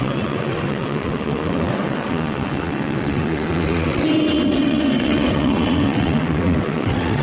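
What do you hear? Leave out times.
Motorcycle riding along a busy road in traffic: its engine running under wind and tyre noise, with other vehicles passing.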